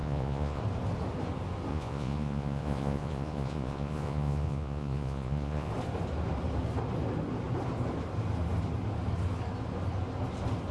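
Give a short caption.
Tram running on its rails.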